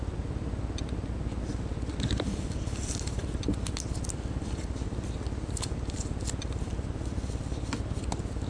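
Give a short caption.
Trading cards in plastic sleeves and toploaders being sorted by hand: scattered faint clicks and slides of plastic on card, over a low steady hum.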